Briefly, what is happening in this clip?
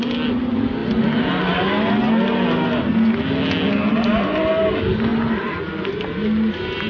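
A herd of cattle mooing and bellowing, many calls overlapping one another without a break.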